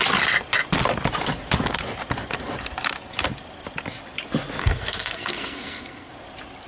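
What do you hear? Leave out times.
Scattered clinks and knocks of a plate and utensils being handled on a desk.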